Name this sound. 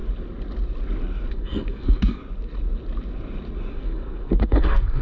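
wind and water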